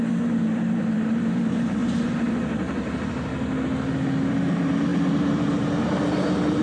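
Engine hum and road noise from a moving road vehicle, steady at first, the engine's tone rising slowly in pitch through the second half.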